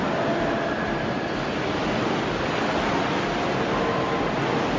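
Sea water surging and washing through a sea cave: a steady, loud rushing of waves with no distinct breaks.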